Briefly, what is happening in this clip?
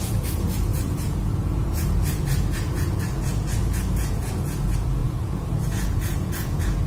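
Edwin Jagger double-edge safety razor with a Derby Extra blade scraping through lathered stubble.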